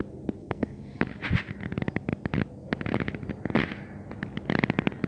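Metal spoon turning and lifting a chopped vegetable and chickpea salad in a glass bowl: an irregular run of clicks and crackles as the spoon knocks against the glass and the wet pieces shift.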